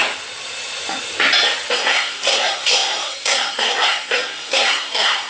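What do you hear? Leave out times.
Metal spoon scraping and clinking quickly against a small saucepan while spices are stirred in hot oil, which sizzles underneath.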